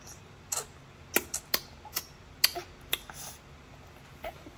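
A toddler sucking and chewing on his fingers: about ten sharp, irregular wet mouth clicks and smacks, most of them in the first three seconds and one more near the end.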